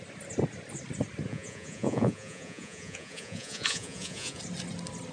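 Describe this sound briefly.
Handling noise of PVC pipe fittings.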